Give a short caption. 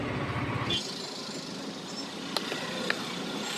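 Steady background vehicle and street noise with a few sharp clicks.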